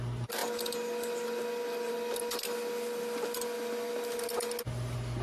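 A 13 mm wrench tightening flange bolts and nuts: a handful of sharp, irregularly spaced metallic clicks and clinks over a steady hum.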